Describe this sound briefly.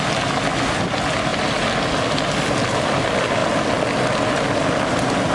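Diesel engine of a Kenworth T800 water truck running while water gushes from its rear spray heads and splashes onto gravel, a steady rushing hiss over the engine.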